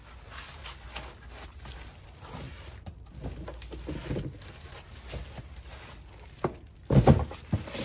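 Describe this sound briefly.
Plastic wrap and foam packing rustling and scraping as a wrapped solar panel blanket is handled and its foam end pieces pulled off.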